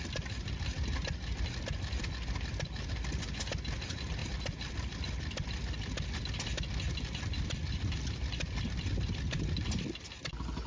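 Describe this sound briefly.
Vintage stationary engines running, each with an even, regular firing beat.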